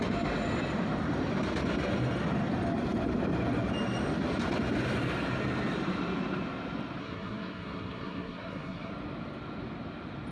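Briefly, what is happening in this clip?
Alstom Citadis tram running past on street track.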